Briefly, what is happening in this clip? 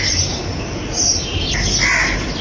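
A crow cawing in short harsh calls, singly or in quick runs of two to four.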